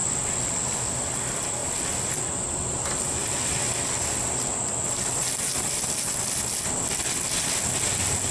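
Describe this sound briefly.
A paint roller spreading DuraTex roller-grade texture coating over a speaker cabinet, heard as soft hissy passes.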